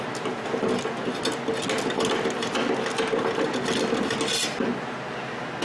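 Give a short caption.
Irregular metal clinks, knocks and scrapes as a replacement microwave-oven magnetron is set into the oven's sheet-metal chassis and fastened in place with a screwdriver and nut driver.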